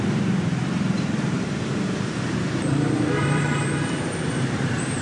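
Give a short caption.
Street traffic noise from passing motorbikes and cars: a steady, continuous engine hum.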